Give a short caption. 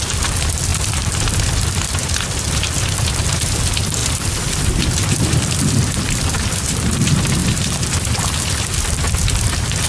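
Heavy rain falling steadily, with many small drop ticks and crackles over a continuous low rumble from a large fire burning a car.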